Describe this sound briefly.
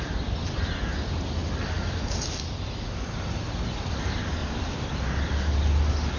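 Outdoor ambience.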